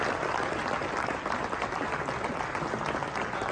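Audience of seated dinner guests applauding, a dense run of hand claps that slowly fades.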